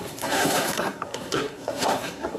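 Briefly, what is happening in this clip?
Cardboard box and plastic packaging being handled and unpacked: irregular rustling and light knocks.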